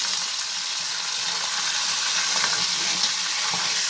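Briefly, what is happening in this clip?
Adobo chicken pieces, marinated and boiled in their soy marinade, frying in hot oil in a frying pan with a steady sizzle.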